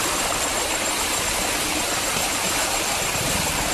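Shallow stream water flowing steadily, a constant rushing wash.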